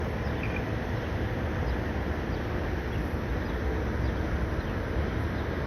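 Outdoor ambience over a harbour town: a steady low rumble with a few faint high chirps.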